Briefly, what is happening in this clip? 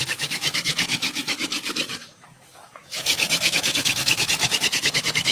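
Hand-drill friction fire: a wooden spindle spun back and forth between the palms, its tip grinding into a wooden hearth with a fast, rasping squeak. It comes in four bouts.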